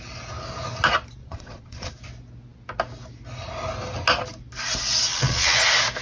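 Stylus drawn along the grooves of a plastic Simply Scored scoring board, scoring cardstock: soft rubbing scrapes, with a sharp click about a second in and another just past halfway, then a longer, louder scrape near the end.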